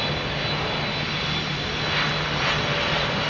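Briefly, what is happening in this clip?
Boeing 777-300ER's twin GE90-115B turbofan engines on landing approach.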